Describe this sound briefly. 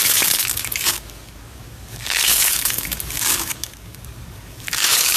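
Hands squeezing, pressing and poking slime: wet squishing with runs of sharp clicks and crackling pops as air pockets burst.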